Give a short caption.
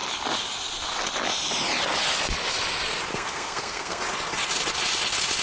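Killer Flash ground firework going off.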